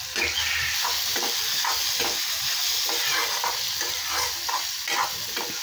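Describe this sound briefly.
Potato and tomato frying in oil in a metal kadhai, sizzling steadily, while a metal spoon scrapes and clicks against the pan as it is stirred.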